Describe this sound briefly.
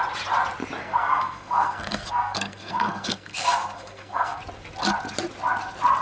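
West Highland White Terrier barking in short, high yaps.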